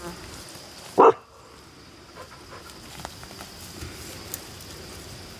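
A dog barks once, a single short bark about a second in; otherwise faint rustling through tall grass.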